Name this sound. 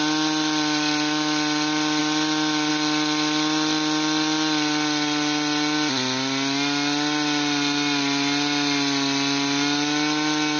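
core drill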